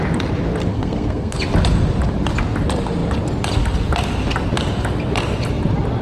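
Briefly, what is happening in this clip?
A table tennis rally: a celluloid ball clicking off the rackets and the table about a dozen times at a quick, irregular pace.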